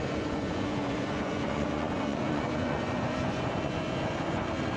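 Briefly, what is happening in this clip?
Yamaha R1's inline-four engine running at a steady cruise under heavy wind noise on the microphone. The engine's pitch dips slightly.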